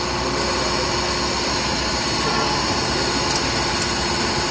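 Steady machinery hum with a hiss, with two faint light clicks a little after three seconds in.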